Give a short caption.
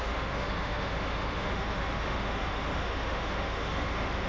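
Several large farm tractors' diesel engines running as they drive past and idle in a convoy, a steady low engine hum under traffic noise.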